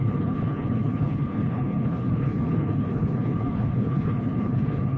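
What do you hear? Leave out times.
Steady cabin roar of an Airbus A350 on approach, heard from a window seat beside its Rolls-Royce Trent XWB engine: engine and airflow noise, with a thin whine.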